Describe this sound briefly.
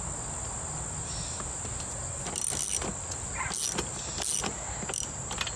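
Crickets chirring steadily in the grass, with sharp clicks and knocks over them as a cart wheel is fitted onto its axle and the axle nut is tightened with a socket wrench.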